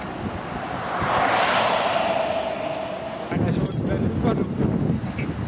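A vehicle passing by: a rushing noise that swells and fades over about three seconds, carrying a steady whine. Then, from a little before three and a half seconds in, a heavier low rumble of wind on the microphone with voices underneath.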